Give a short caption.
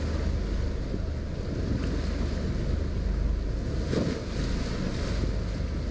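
Wind buffeting the microphone on a boat at sea, a steady low rumble, with waves washing around the boat.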